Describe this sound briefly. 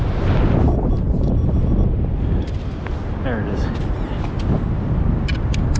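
Strong wind buffeting the microphone as a heavy, continuous low rumble, with surf washing behind it and brief voice-like fragments now and then.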